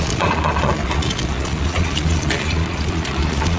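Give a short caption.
Sautéed meat sizzling lightly in a stainless pot as thick tomato spaghetti sauce is squeezed onto it from a plastic pouch.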